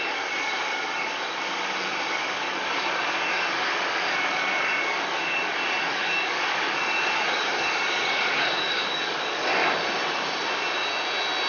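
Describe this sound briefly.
Antonov An-124's four Progress D-18T turbofan engines running steadily, a constant jet rush with a thin high whine over it, as the freighter moves along the runway after landing.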